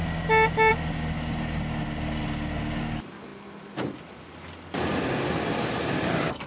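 A Volkswagen bus engine running steadily, with two short horn beeps about a second in. After a cut there is a single thump, a stretch of hiss, and a quick run of clicks near the end.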